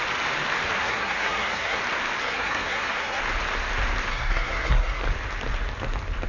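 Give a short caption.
Audience applauding.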